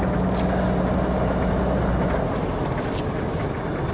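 Peugeot 505 GR estate's carburettor petrol engine running steadily while driving, with road noise, heard from inside the cabin. The engine drone fades about two and a half seconds in, leaving mostly road noise.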